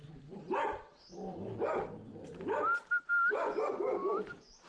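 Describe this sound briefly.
A dog barking repeatedly.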